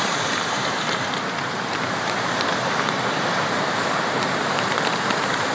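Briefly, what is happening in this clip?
Steady, even wash of wind and water noise at the shoreline.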